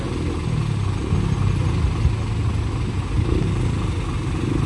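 Steady low engine rumble from heavy vehicles moving slowly in traffic, with no sudden events.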